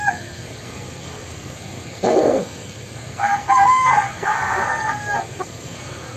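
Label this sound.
chicken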